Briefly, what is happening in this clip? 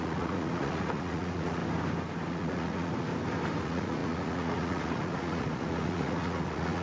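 Tour boat's engine running with a steady low drone, under a constant rush of wind and water.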